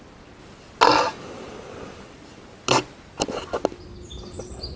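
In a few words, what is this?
air rifle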